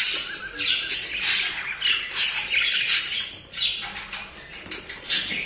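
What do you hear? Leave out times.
Budgerigars chattering in a fast, unbroken run of chirps and scratchy squawks, the warble of an excited male budgie courting a hen.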